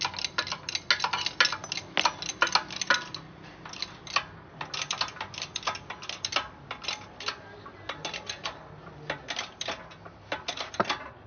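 Repeated sharp, irregular metallic clinks and clicks as steel press spacers are handled and set on a front wheel bearing in its steering knuckle under a hydraulic shop press.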